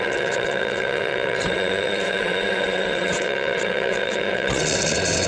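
RC model excavator's hydraulic pump running with a steady whine as the grapple saw head is positioned on the tree trunk; about four and a half seconds in, a deeper hum and a hiss join it.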